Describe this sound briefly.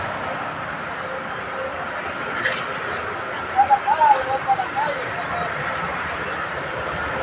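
Roadside traffic: vehicles passing now and then.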